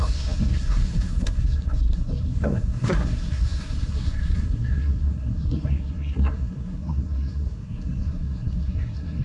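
Outdoor lake ambience: an uneven low rumble of wind on the microphone, with scattered short bird chirps and a few faint clicks.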